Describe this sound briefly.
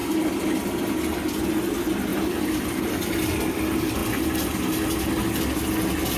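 Water running steadily from a bath tap into a tub of bubble bath as it fills.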